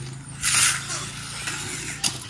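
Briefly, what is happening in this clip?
Steady low mechanical whir with a fine ratchet-like clicking texture.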